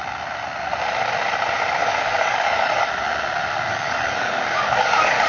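Motorcycle engine running, growing slowly louder, with a higher whine stepping up in pitch near the end.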